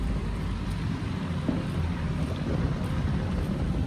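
Large truck's engine idling: a steady low rumble.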